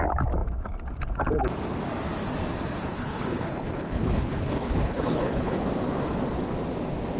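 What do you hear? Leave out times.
Sea waves washing on the shore with wind blowing across the microphone.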